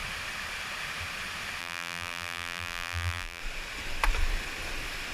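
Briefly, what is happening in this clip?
Whitewater pouring down a steep rock slide on a creek at high flow: a steady, loud rush.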